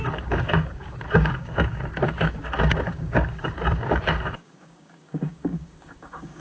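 Kayak paddle strokes splashing and water slapping around the hull, close to the microphone, in quick irregular splashes. They cut off suddenly about four and a half seconds in, and fainter splashes and knocks follow.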